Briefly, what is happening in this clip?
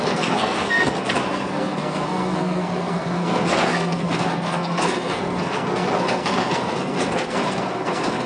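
Škoda 15TrM trolleybus driving, heard from the cab: a steady electric hum with frequent knocks and rattles from the body and fittings over the road.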